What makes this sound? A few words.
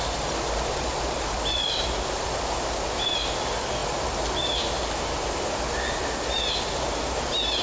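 bird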